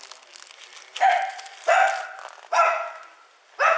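A dog barking four times, loud sharp barks about a second apart, beginning about one and a half seconds in.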